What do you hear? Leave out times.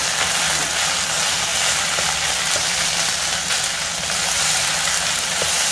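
Kimchi fried rice with pork belly sizzling in a hot pan while a spatula stirs and turns it, with occasional clicks of the spatula against the pan.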